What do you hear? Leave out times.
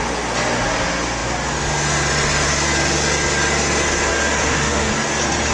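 Kubota compact tractor's diesel engine running as it works a front-end loader, its engine speed shifting up and down several times.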